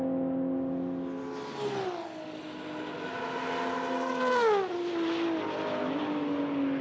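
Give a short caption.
BMW 3.0 CSL Group 2 race cars' 3.2-litre straight-six engines passing at full speed several times, the pitch climbing under acceleration and dropping sharply at gear changes and as the cars go by.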